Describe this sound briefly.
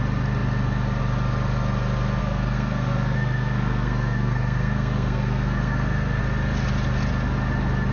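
John Deere X300 riding mower's engine running steadily as the mower drives, with a steady high whine alongside.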